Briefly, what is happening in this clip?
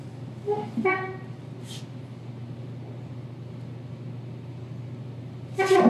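Electric pottery wheel motor humming steadily.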